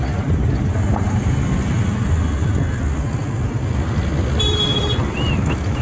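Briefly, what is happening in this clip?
Street traffic heard from a moving horse-drawn tonga: a steady low rumble with several short vehicle horn toots.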